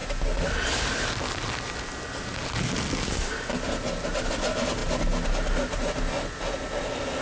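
Stiff bristle brush scrubbing and dabbing oil paint onto a canvas: a rough brushing noise with many light taps.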